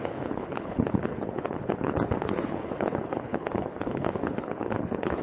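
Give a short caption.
Many fireworks going off at once across a town: an unbroken barrage of bangs and crackles from rockets and firecrackers, with no pause.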